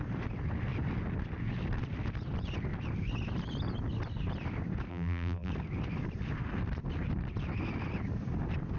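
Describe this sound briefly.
Strong wind buffeting the microphone in uneven gusts, over the rush of choppy water.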